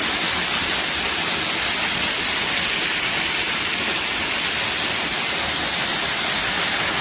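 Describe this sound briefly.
Waterfall close up, water spraying down over rock ledges and splashing onto stones: a steady, even rush.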